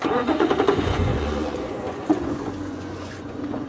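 Mahindra safari vehicle's engine starting just after the sound begins, then running as the vehicle moves off, its hum slowly easing.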